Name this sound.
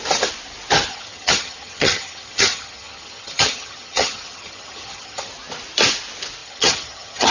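chopping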